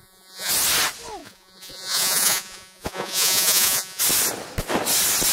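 Skyrockets from an Xplode XP2216 rocket rack launching one after another: about five loud rushing whooshes of roughly half a second each, the first about half a second in, with a few sharp cracks between the later ones.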